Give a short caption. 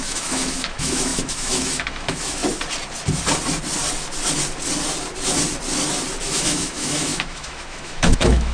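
Small paint roller rolling thick enamel bilge paint across a cabinet panel in repeated back-and-forth strokes, a sticky rubbing sound.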